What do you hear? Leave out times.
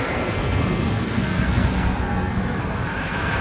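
Road traffic passing.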